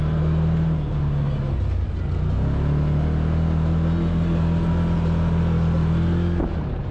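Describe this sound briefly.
Can-Am Commander UTV's engine running steadily under load as it drives up a snowy trail.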